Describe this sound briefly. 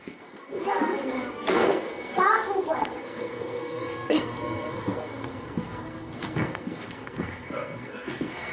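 Young children's voices and indistinct babble in a small room, broken by a few sharp knocks.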